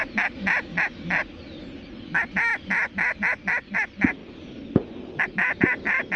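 Duck call blown by mouth in three runs of short, clipped notes, about four a second, each run lasting about two seconds with a pause between them.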